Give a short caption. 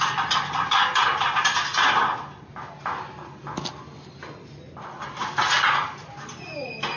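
Steel tie wire being wrapped and twisted with pliers around crossed rebar lying in a metal channel form: irregular metallic scrapes and clicks.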